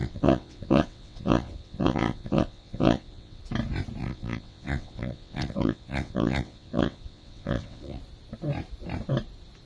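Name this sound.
pig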